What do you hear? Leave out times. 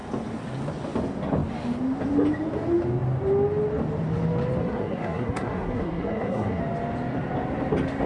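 Hokuso Railway 9000-series electric train accelerating away from a station. Its traction motors whine in several tones that rise steadily in pitch, over wheel rumble and clicking rail joints.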